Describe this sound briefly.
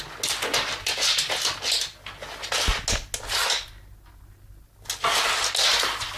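A cat scrabbling and squeezing into a cardboard box through a small hole, its body scraping and rustling against the cardboard in repeated noisy bursts with short pauses.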